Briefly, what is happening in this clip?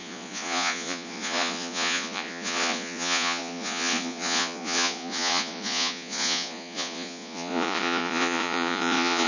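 Mobile hollow concrete block making machine at work: a run of quick, uneven metallic clatters and scraping as coarse concrete mix is worked into the mould.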